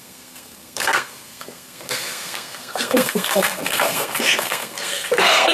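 A brief noise about a second in, then a woman laughing, breaking into a cough into her hand near the end; the laughing sets off her cough.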